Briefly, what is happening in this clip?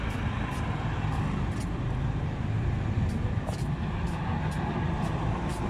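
Road traffic: the steady hum of a CNG auto-rickshaw's small engine and other vehicles on the street.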